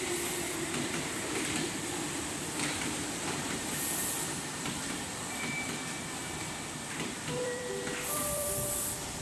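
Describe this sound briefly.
Meitetsu 1200-series and 1800-series electric train pulling into the platform: wheels clacking over rail joints and a motor whine falling in pitch as it slows.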